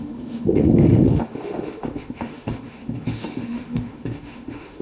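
Pen writing by hand on paper: faint scratching strokes as words are written out. About a second in there is a brief, louder low sound.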